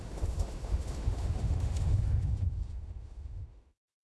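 Hoofbeats of harness racehorses pacing past at speed on the dirt track: a rapid, irregular drumming of thuds. It fades near the end and cuts off suddenly.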